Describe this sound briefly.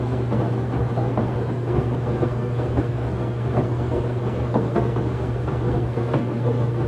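Washing machine running: a steady low motor hum and drone, with faint irregular ticks and knocks scattered through it.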